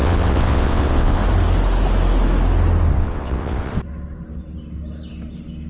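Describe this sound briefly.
Bass boat running fast on the river: wind on the microphone and rushing water over a low engine rumble.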